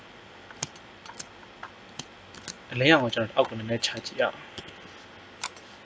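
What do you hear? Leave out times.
Sparse, irregular single clicks of a computer mouse and keyboard as shortcuts are pressed.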